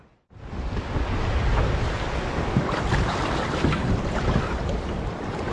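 Wind buffeting the microphone over a choppy sea, with waves washing and splashing. It starts abruptly under half a second in, after a brief near-silence.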